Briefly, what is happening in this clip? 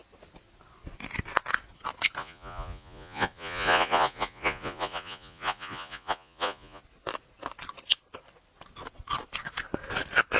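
Close-miked eating: biting and chewing roasted marrow bones and the meat on them, dense with short crunchy clicks and crackles that come in louder clusters. At times a small utensil scrapes marrow out of a bone.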